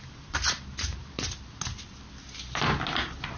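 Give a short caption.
A deck of Rumi oracle cards being handled and dealt onto a tabletop: irregular papery swishes and slaps.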